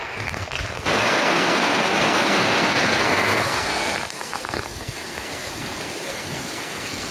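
Shallow mountain river rushing over stones: a steady rush of water that jumps in abruptly about half a second in, is loudest for the next three seconds, then settles lower and steady. A few brief clicks come just before it.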